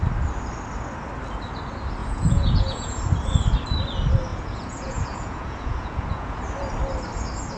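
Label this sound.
wind and birds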